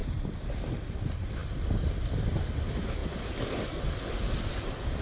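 Sea waves washing and foaming against concrete tetrapod breakwater blocks, with steady wind noise on the microphone.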